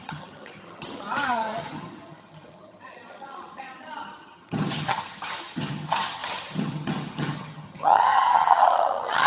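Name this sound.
stomping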